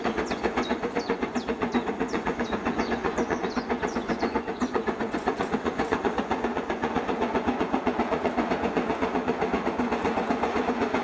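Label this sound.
steam locomotive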